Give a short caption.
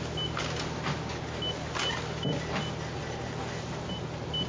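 Grocery store ambience.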